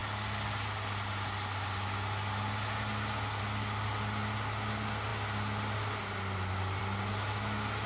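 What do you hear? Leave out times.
CAT D6R XL bulldozer's diesel engine running loud and steady while the dozer pushes dirt with its blade.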